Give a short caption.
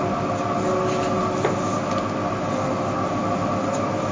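A steady machine-like hum made of several steady tones.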